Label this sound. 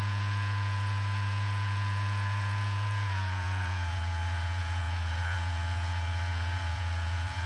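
RC plane motor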